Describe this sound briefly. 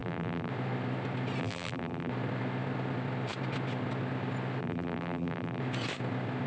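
A steady low machine hum, like a running engine, holds unchanged throughout.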